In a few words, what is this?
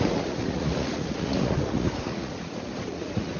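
ocean surf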